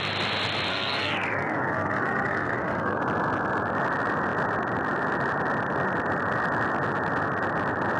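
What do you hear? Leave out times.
Steady loud shortwave static and hiss from a software-defined radio receiver tuned between stations.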